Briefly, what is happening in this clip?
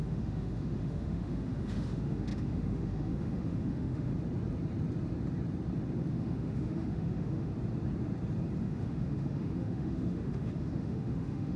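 Steady low cabin noise inside an Airbus A321 airliner descending on approach to land, with engine and airflow noise at an even level. A few faint clicks can be heard.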